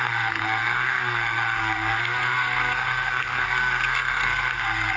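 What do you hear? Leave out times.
Jett .90 two-stroke glow engine of an RC airplane running, heard close up from the plane's belly.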